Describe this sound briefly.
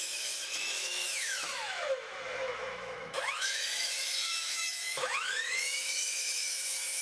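Hitachi compound miter saw's electric motor whining.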